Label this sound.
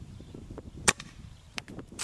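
airsoft shotgun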